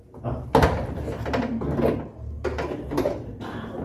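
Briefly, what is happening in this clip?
Irregular knocks, clunks and rustling from hands working at the back panel of a front-load washing machine and handling its plastic hoses.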